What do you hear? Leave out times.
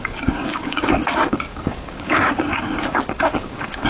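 A person eating soup: slurping broth from a spoon and chewing, with many sharp, irregular wet mouth clicks and smacks.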